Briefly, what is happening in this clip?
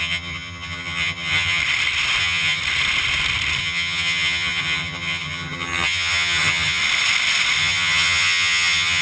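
Loud, steady rush of freefall wind buffeting a body-mounted camera's microphone.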